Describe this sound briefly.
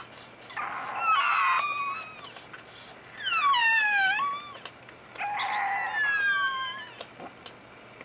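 Newborn Phalène puppies, a few hours old, crying in high, thin squeals.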